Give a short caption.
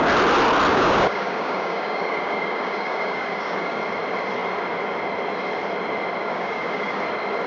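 Military jet engines running on a flight line: a steady, loud turbine rush with a high, even whine.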